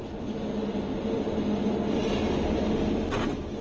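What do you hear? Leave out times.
SGS 1-26E glider's single main wheel rolling along the paved runway during the landing rollout.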